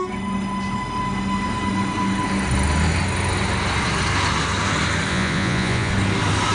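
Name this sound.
diesel railcar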